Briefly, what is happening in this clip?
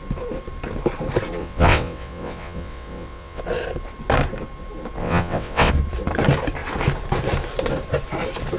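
Cardboard shipping box being cut and opened by hand: scraping and rustling of cardboard and tape, with several sharp knocks.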